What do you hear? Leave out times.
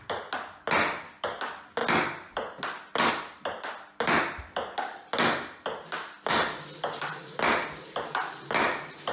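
Table tennis rally against a thin MDF rebound board: the ball clicks off the bat.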